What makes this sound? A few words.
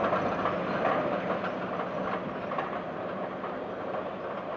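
jeep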